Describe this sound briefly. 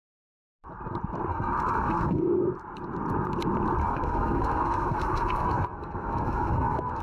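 Muffled underwater ambience.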